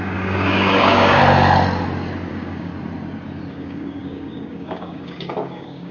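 A road vehicle passing by, its engine and tyre noise swelling and then fading over about two seconds, followed by a few light knocks.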